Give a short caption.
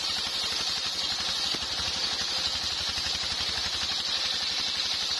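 Homemade table circular saw, belt-driven by a stationary single-cylinder diesel engine, ripping lengthwise through a long coconut-wood beam. The engine runs at a steady fast beat under the continuous high hiss of the blade cutting.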